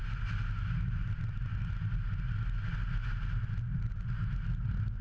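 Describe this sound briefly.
Peugeot 308 1.6 HDi four-cylinder diesel car driving on packed snow, heard from a camera on its bonnet: a steady, loud low rumble of wind, tyres and engine.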